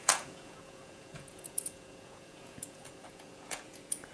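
Fingers prying and twisting at a small plastic Mighty Beanz capsule that is hard to open, giving scattered soft clicks and plastic taps, the sharpest about a third of a second in.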